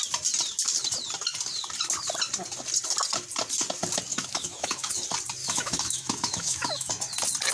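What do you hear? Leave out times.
A flock of chickens feeding: a dense run of rapid pecking ticks, some against a metal feed can, with soft clucks mixed in.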